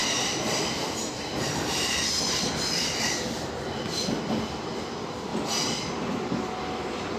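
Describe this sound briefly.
Athens Metro Line 1 train running, heard from inside the carriage: a steady rumble of wheels on track, with high-pitched wheel squeal coming and going.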